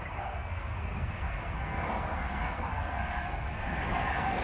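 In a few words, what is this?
airplane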